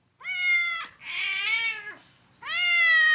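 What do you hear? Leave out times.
Domestic cat meowing over and over.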